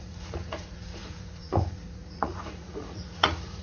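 Wooden spatula stirring and pressing a thick banana-semolina halwa mass in a nonstick frying pan, giving several soft knocks and scrapes against the pan. The strongest strokes come about two seconds in and again near the end. The mixture has cooked down into one thick lump that gathers together as it is turned.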